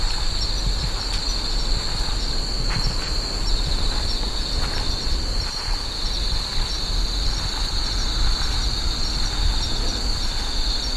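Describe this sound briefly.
Night chorus of crickets and other insects: a steady high trill with a rapid pulsing chirp layered above it, over a low steady rumble.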